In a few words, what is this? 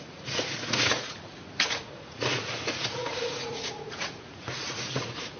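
banknotes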